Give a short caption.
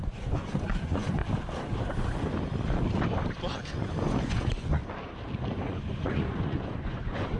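Wind rumbling on a GoPro's microphone mounted on a BMX bike riding along a street with car traffic.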